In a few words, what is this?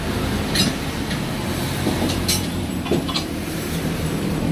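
vehicle engine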